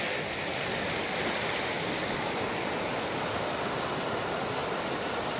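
Fast-flowing mountain river rushing over stones, a steady loud rush of water that starts after a brief moment of silence.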